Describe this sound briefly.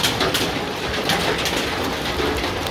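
Rain and small hail falling steadily on grass, bare earth and a pond: a dense patter of many small sharp impacts.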